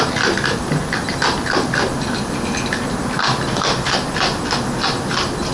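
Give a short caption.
Red fox eating from a bowl.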